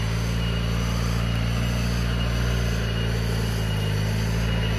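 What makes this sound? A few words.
jeep engine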